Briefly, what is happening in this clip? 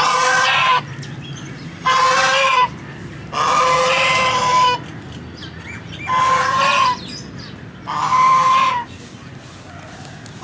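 Domestic white goose honking.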